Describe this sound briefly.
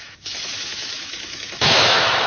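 Submachine gun firing rapid automatic bursts, several in a row with brief breaks.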